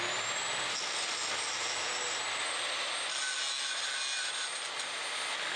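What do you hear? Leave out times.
Handheld electric angle grinder cutting into steel: a high motor whine over a rough grinding rasp from the disc biting the metal.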